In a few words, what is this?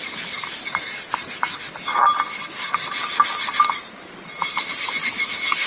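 scraping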